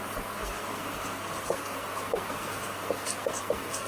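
Marker pen writing on a whiteboard: faint strokes with a few short, sharp squeaks from the tip, one near the middle and several in quick succession in the last second and a half.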